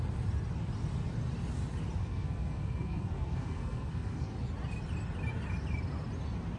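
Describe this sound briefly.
Outdoor city ambience.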